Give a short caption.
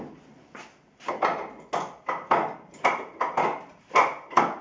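Wooden Wing Chun dummy being struck.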